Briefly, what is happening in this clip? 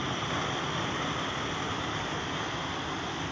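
Jaw crusher plant running under load, with its belt conveyors.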